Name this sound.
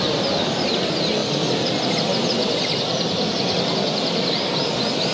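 canary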